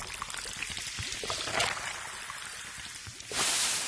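Carbonated cola poured over ice in a glass, fizzing and crackling with small clicks, with a louder burst of hissing near the end.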